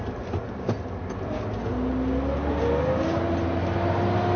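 New Holland T6 methane-fuelled tractor pulling away, heard from inside the cab: a low engine hum with a transmission whine that rises in pitch from about one and a half seconds in and then levels off as the tractor picks up speed. A single click about a second in.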